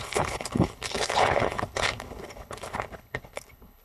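Plastic wrapping on a sealed box of trading cards being torn open and crinkled by hand: irregular crackling, loudest about one and a half seconds in, dying away shortly before the end.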